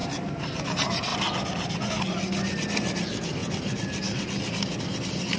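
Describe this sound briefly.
Fine 1000-grit sandpaper rubbing by hand over a Honda Beat scooter's metal gear case cover: a faint, steady scratchy rubbing as the dirty alloy surface is sanded down before polishing.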